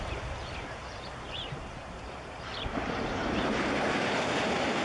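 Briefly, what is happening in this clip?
Wind and small waves at the shoreline.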